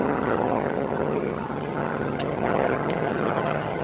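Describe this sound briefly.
Propeller aircraft flying over.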